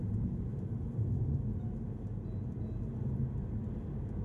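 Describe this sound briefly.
Steady road and engine rumble inside a car cruising at motorway speed. A regular ticking.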